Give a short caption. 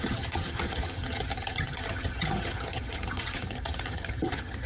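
Pork belly frying in hot oil in a pan, sizzling steadily with sharp pops at irregular intervals as its fat renders out.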